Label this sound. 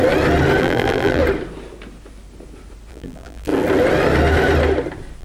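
sewing machine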